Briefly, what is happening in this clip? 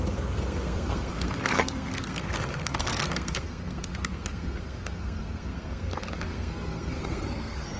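Steady street traffic rumble.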